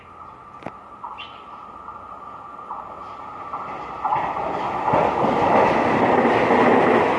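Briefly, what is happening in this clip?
Taiwan Railways EMU3000 electric express train passing through the station at speed without stopping. It grows louder as it approaches.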